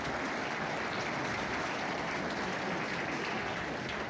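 A congregation applauding steadily, with a dense wash of many hands clapping at once.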